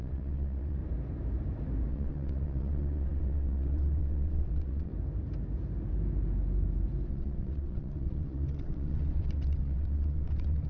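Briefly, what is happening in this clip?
Low, steady engine and road rumble heard inside a moving car's cabin.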